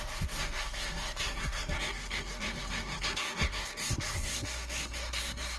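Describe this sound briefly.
Hand block-sanding cured body filler on a car's rear quarter panel with 80-grit paper.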